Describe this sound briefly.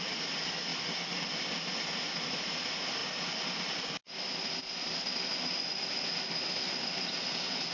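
Large log band sawmill running steadily: a constant mechanical noise with a high, steady whine.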